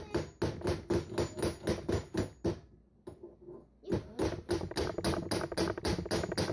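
Small hammer tapping rapidly on a Mercury outboard distributor shaft, driving the secondary spring down into its hole: about four ringing metal-on-metal taps a second. The tapping stops for about a second and a half near the middle, then carries on.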